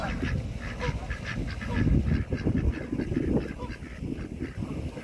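Ducks calling with short, nasal quacks. A low rumbling noise underneath is loudest about one and a half seconds in.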